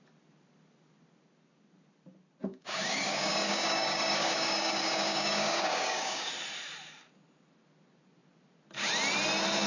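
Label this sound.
drill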